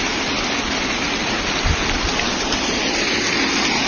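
Water running and splashing steadily in a shallow stepped fountain pool, with small fountain jets falling back into it.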